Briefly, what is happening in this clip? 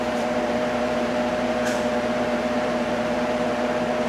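Steady machine hum at a constant pitch, like a running fan or small electric motor.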